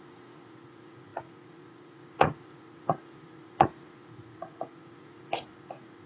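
About ten light clicks and taps at uneven spacing over a quiet room hum, the loudest two about two and three and a half seconds in.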